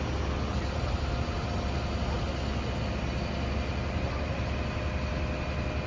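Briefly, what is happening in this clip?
Fire engine idling steadily: a low, even engine rumble with a faint steady hum above it.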